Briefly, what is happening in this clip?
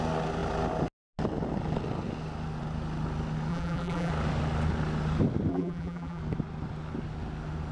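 Bell 429 twin-turbine helicopter lifting off and flying away, its rotor and turbines running steadily and loud.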